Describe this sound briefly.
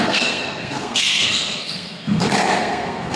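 Squash rally.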